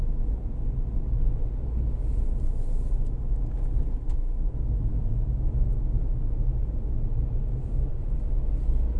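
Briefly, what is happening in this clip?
Mazda RX-8 driving at town speed: a steady low rumble of engine and road noise, with a few faint ticks.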